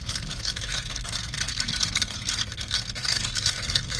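A plastic straw stirring a matcha latte in a clear plastic cup. It makes a fast, continuous scratchy rattle.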